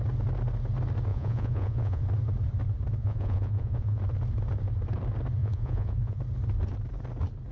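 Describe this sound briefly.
Bass boat running at speed: a steady low outboard motor drone mixed with heavy wind buffeting on the microphone.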